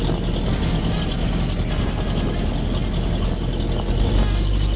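Road vehicle engine running amid street noise, with a steadier low engine hum setting in about four seconds in.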